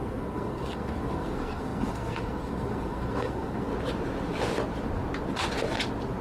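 Scattered rustles and light knocks of items being handled in an open cardboard box, the sharpest a little before the end, over a steady background hiss.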